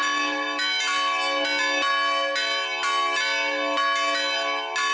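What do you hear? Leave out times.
Three bronze church bells cast in 2004 by the Felczyński foundry in Taciszów ringing together in full peal, swung so their strokes follow one another steadily and overlap, each stroke's tone ringing on under the next, without a break.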